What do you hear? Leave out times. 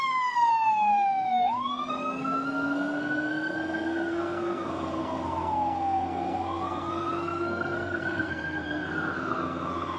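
Sutphen SP95 tower ladder fire truck responding: its engine rumbles.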